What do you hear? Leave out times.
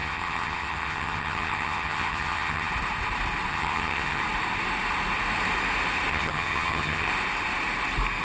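Steady rushing noise of wind buffeting an action camera's microphone during a fast downhill longboard run, mixed with the rolling hum of urethane wheels on asphalt.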